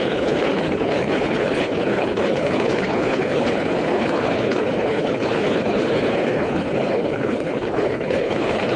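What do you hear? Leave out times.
Steady rushing of wind on a camera microphone mounted on a mountain bike, mixed with the rumble of knobby tyres rolling over a dirt and gravel trail.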